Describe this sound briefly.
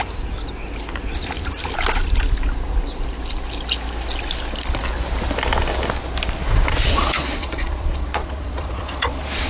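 Light splashing and dripping water as a hooked roach is played at the surface and lifted out on a float rod, with scattered small clicks.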